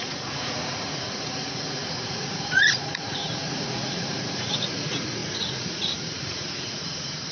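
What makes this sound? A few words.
monkey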